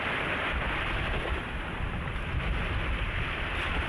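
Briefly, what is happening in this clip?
Small waves washing on a shallow sandy shore, a steady surf hiss rising and falling in soft swells. Wind gusts buffet the microphone several times with a low rumble.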